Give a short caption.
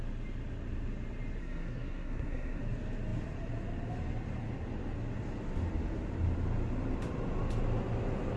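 Electric subway train pulling away and accelerating in a tunnel, heard from inside the front car.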